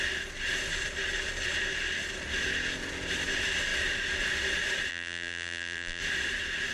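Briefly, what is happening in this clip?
Dirt bike engine running under way on a dirt trail, heard from the rider's helmet-mounted camera.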